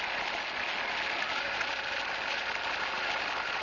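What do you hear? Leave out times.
Kawasaki ZZ-R1100's inline-four engine running at low speed in traffic under steady wind and road noise.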